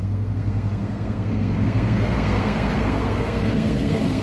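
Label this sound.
train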